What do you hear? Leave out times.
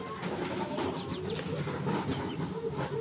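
Chickens clucking.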